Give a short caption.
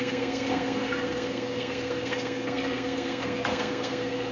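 Steady hum of a spinning potter's wheel, with faint wet squelching and small clicks of slip-covered clay under the hands as a vase is thrown.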